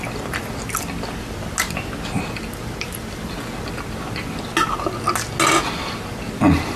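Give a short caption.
Eating sounds: chewing chicken nuggets, with scattered short clicks from a fork against the food and containers.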